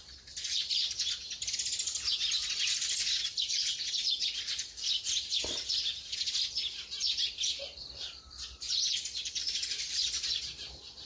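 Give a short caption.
A flock of Eurasian tree sparrows chattering all at once in the dawn chorus: dense, rapid high chirping in spells.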